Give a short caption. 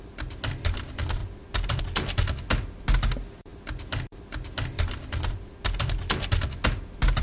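Typing on a computer keyboard: rapid, irregular key clicks in runs, with short pauses between the runs.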